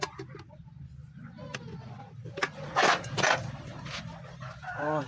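Hand tools working on a small single-cylinder engine: light clicks of a ratchet wrench on a crankcase bolt, then two sharp knocks about half a second apart, over a low steady hum.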